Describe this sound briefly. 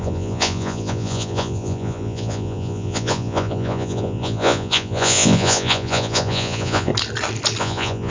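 Close-up eating sounds of a person eating rice and chicken curry by hand: fingers mixing rice on the plate and mouthfuls being chewed, with many short wet clicks and a few louder bursts. A steady low hum runs underneath.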